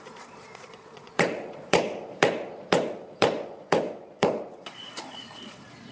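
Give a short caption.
Hammer striking scrap TV parts.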